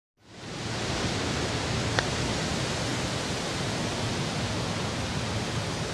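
Steady outdoor background noise, an even rushing hiss, fading in after a moment of silence at the start. One short, sharp tick comes about two seconds in.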